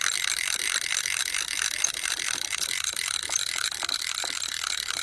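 Fishing reel clicking steadily as the line is wound in on a hooked fish.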